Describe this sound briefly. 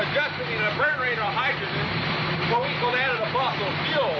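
Dune buggy engine running steadily at idle, a constant low hum that the demonstrators say is running on hydrogen gas from a water fuel cell.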